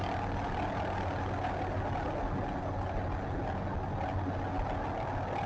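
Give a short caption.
MD 530 turbine helicopter in a low hover just off the ground, its jet engine and rotors making a loud, steady whine over a low hum.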